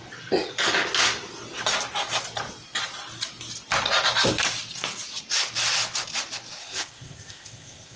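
Handling noise: a paper workbook being slid and rubbed under the hand holding the phone, a scatter of soft scrapes and rustles that die down near the end.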